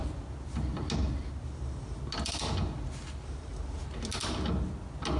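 Ratcheting torque wrench tightening a wheel-hub spindle nut toward 50 foot-pounds, heard as short bursts of ratchet clicks on each back-stroke, four or five bursts about a second apart.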